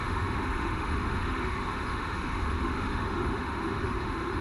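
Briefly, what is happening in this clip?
Steady road and tyre rumble with air rushing past, heard from under a BMW rolling at low speed on electric power only, with no engine running.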